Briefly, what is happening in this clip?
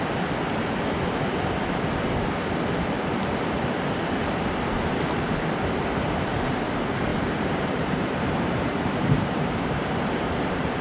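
Steady rush of water pouring over a dam spillway and churning in the channel below.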